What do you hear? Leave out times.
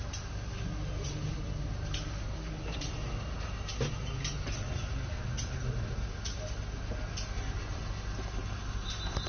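Vertical rotisserie roasting machine running.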